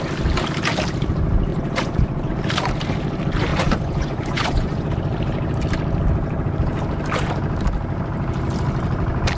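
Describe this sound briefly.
Outrigger fishing boat's engine running steadily.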